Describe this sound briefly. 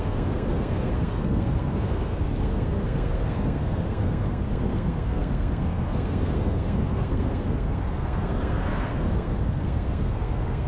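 Steady wind rumble buffeting the microphone of a camera on a moving car, mixed with road noise.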